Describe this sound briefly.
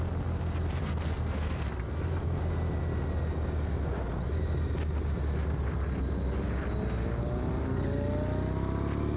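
Motorcycle engine running at a steady road speed with heavy wind noise on the microphone.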